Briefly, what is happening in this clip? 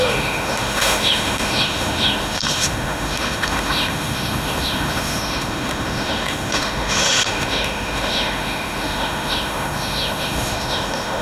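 Small birds chirping over and over in the background.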